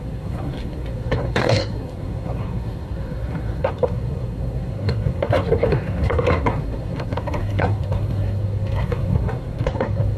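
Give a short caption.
Irregular clicks, taps and small knocks of parts being handled inside an opened Mac mini (mid-2011) case as pieces are fitted and set down, over a low steady hum.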